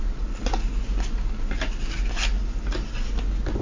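Cardboard trading cards being flipped through by hand, each card sliding off the stack with a short, soft papery swish, roughly every half second.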